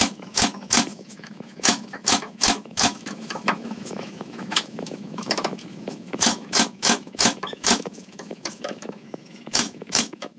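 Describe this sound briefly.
Pneumatic brad nailer firing nails into a wooden shelf: dozens of sharp shots, often in quick runs of three to six.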